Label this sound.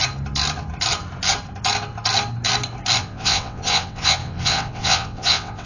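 ratchet wrench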